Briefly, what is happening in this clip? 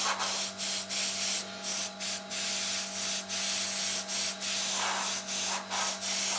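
Airbrush spraying paint in many short bursts of hiss.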